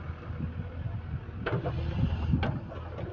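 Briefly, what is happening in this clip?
JCB 3DX backhoe loader's diesel engine running steadily, with a few short sharp knocks over it.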